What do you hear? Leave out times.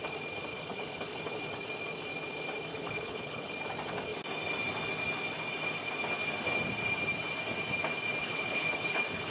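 Metal lathe running with a turning tool skimming the braking face of a scored cast-iron car brake disc rotor: a steady machine hum with a constant high-pitched whine from the cut.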